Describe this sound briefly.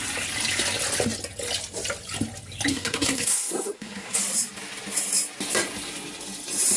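Kitchen tap running and splashing into an aluminium rice-cooker pot in a stainless steel sink while rice is washed.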